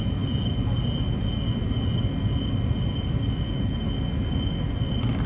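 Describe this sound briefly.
Transperth electric train standing at the platform with its equipment giving a steady low hum.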